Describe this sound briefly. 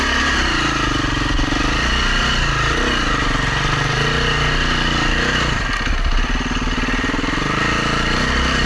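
Four-stroke single-cylinder engine of a 2016 KTM 350 EXC-F dirt bike being ridden on a trail, its revs rising and falling with throttle and gear changes.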